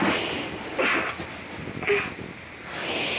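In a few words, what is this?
toddler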